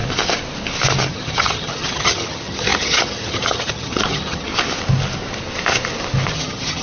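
Rubber grooming glove being flexed and handled while matted cat fur is pulled off it: irregular light clicks and crackles, about one or two a second, with a few soft low thuds.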